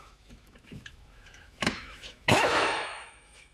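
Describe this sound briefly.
A cordless power tool running in four short bursts while it drives bolts at the gearbox bellhousing, with scattered clicks and knocks of metal on metal between the bursts.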